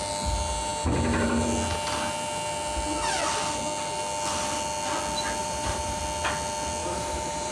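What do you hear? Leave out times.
A faint, steady electrical hum in a quiet room.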